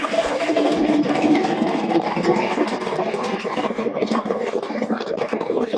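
Sikhye, the Korean sweet rice drink, pouring in a steady stream from an upturned plastic bottle into a tall glass, splashing as the glass fills.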